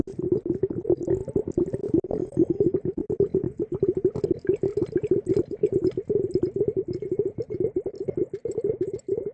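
Fast, continuous wet squishing and squelching from fingers working a translucent squishy ball for ASMR, many small squelches a second.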